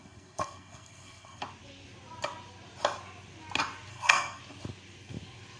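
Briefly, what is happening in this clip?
Kitchen handling sounds: about six light, sharp knocks and clicks, unevenly spaced.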